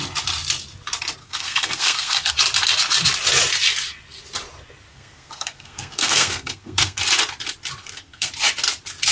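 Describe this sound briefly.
Paper sachets of baking powder torn open and emptied, with crinkling paper.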